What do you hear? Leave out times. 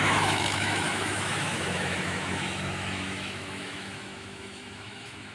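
Road traffic.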